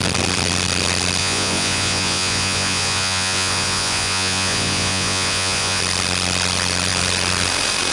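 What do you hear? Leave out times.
450-size electric RC helicopter in flight, heard from on board: a steady high whine from its brushless motor and drivetrain over a low, even rotor hum.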